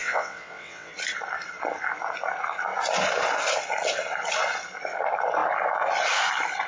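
Wet clicks and bubbling from liquid simmering in a steel pressure cooker, then soaked rice tipped from a steel cup into it with a dense wet crackling pour about halfway through, followed by a wooden spatula stirring through the liquid near the end.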